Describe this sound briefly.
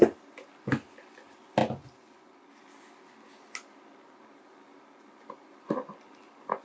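Cardboard eyeglasses boxes being handled: lids slid off and boxes set down, giving scattered light taps and knocks.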